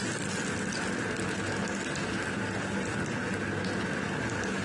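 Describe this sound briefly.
Hot oil sizzling steadily as vegetable pakoda batter fries in a kadai, with small crackles and pops throughout.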